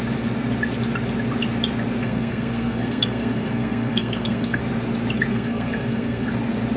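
Running aquarium: water trickling from the tank's filter and bubbler, with scattered small drips and bubble pops over a steady low hum.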